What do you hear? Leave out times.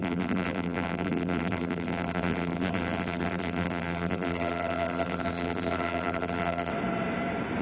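A freight train's hopper wagons rolling past close by, a steady rumble and clatter of wheels on rail.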